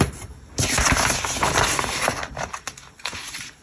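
Paper stickers being handled: light rustling of sticker paper and small clicks and taps of a tool on the page as star stickers are peeled off and pressed down, busiest about a second in.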